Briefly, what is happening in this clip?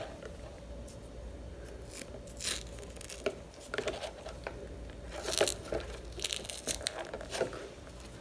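Adhesive medical tape tearing and peeling, with plastic IV tubing and dressing crinkling as the tape over an IV cannula on the wrist is handled.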